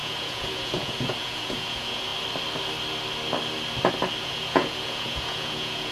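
Dough being folded by hand and rolled flat with a glass bottle on a plastic cutting board: quiet handling noise with a few light knocks and taps, the clearest ones about halfway through, over a steady hiss.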